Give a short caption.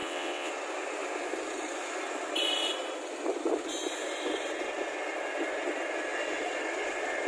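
City road traffic heard from a moving bus: steady engine and road noise, with several short vehicle horn honks.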